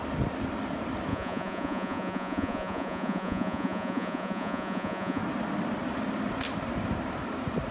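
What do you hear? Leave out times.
Green felt-tip sketch pen stroking on paper.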